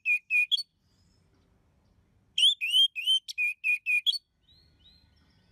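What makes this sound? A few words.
thrush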